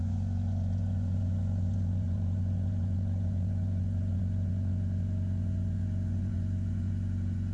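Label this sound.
car engine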